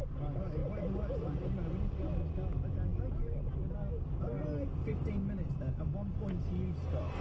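People talking indistinctly over the steady low rumble of a car driving, heard from inside the cabin.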